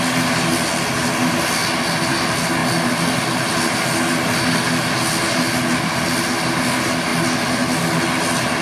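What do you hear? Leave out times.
ATR 72-600 turboprop engines (Pratt & Whitney PW127 series) running at steady low power on the ground, propellers turning. A steady propeller drone and turbine whine that does not change.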